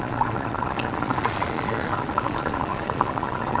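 Dry ice bubbling in water in a small cauldron: a faint, steady stream of small pops and fizzing as the fog forms.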